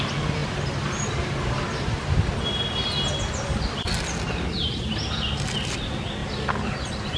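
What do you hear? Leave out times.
Birds calling: repeated high, rapid trills and short chirps over a steady low hum. A few soft cuts come from fresh coriander being sliced against the blade of a boti.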